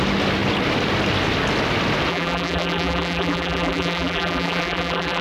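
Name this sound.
rain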